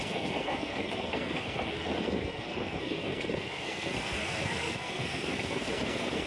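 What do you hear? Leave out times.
John Deere 5050D tractor's three-cylinder diesel engine running steadily under load, pulling a rotavator through wet paddy mud.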